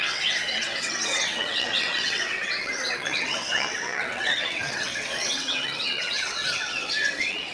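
White-rumped shamas (murai batu) singing in competition, several birds at once: a dense, continuous tangle of overlapping whistles, chirps and quick trills.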